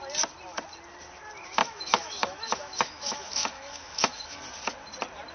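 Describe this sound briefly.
Kitchen knives chopping vegetables, a fennel bulb on a plastic cutting board and small pieces on a plastic plate, in quick, irregular knife strikes against the boards.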